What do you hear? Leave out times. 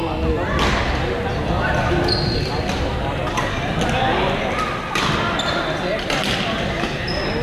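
Badminton rackets striking shuttlecocks in a reverberant sports hall.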